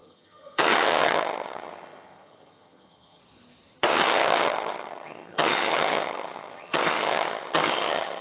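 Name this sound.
pistol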